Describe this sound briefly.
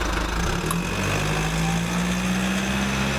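A steady mechanical rumble with a low, even hum underneath, running without a break.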